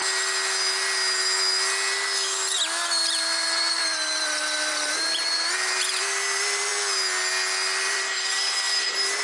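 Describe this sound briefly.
Tractor's diesel engine running as it drives, a deep steady throb.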